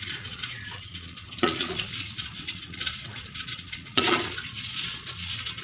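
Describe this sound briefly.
Metal ladle scraping and knocking against a stainless-steel wok as excess cooking oil is scooped out and poured off.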